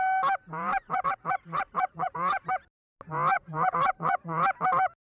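Canada goose call blown in fast runs of honks and clucks, about four notes a second, each note breaking from a low to a high pitch, with a short breathing pause about three seconds in: calling an incoming flight of Canada geese down to land.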